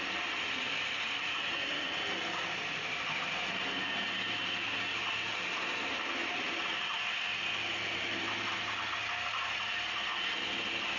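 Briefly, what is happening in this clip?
Mechanical drawing machine running: a steady whir with fast, fine clicking of gears as it drives the pen over the paper.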